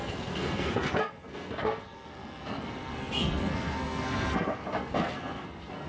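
Cars driving over a ferry's steel loading ramp: a low engine and tyre rumble with several loud metallic clanks as the wheels cross the ramp's steel plates and joints.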